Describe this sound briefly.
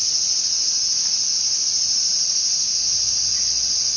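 Steady, loud, high-pitched drone of an insect chorus, unbroken throughout.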